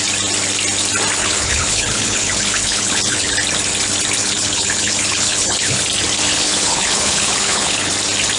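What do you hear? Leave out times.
Small pond waterfall trickling and dripping over rocks: a steady patter of falling water.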